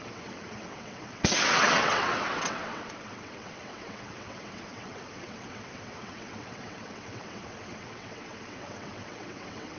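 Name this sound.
rifle shot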